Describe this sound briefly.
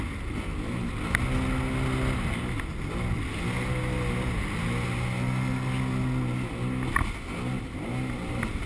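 Jet ski engine running under way, its pitch rising and falling again and again as the throttle is worked, over a steady rush of wind and water spray.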